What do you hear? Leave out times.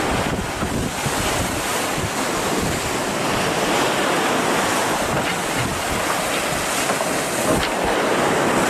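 Steady rush of rough, breaking sea waves in a harbour inlet, with wind noise on the microphone.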